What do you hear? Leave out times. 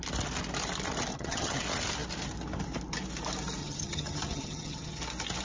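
Butter and fresh baby spinach sizzling in a frying pan.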